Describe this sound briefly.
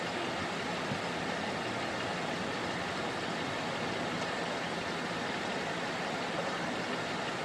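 Car engines idling and moving slowly in the street over a steady wash of outdoor noise.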